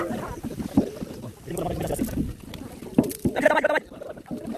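A wooden paddle stirring onions frying in a large aluminium cooking pot, scraping and knocking against the metal a few times, with people talking.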